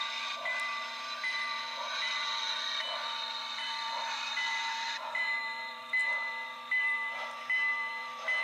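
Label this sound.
model train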